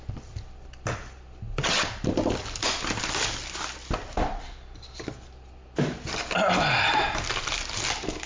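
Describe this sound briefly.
Plastic shrink-wrap being torn and crinkled off a sealed box of football trading cards, in a series of short rips and rustles.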